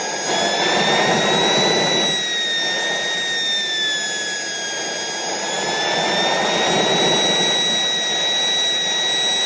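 Small jet turbine engine running: a high whine that drifts gently up and down in pitch over a loud rushing of air that swells and eases every few seconds.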